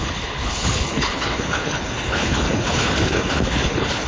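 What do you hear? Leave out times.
New York City Subway train approaching along the elevated track, a steady low rumble of wheels on rail with a few knocks from the track joints.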